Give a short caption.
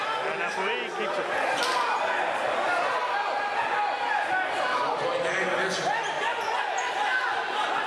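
Basketball dribbled and bouncing on a hardwood gym floor during live play, amid steady, echoing chatter and shouts from players and spectators in the gymnasium.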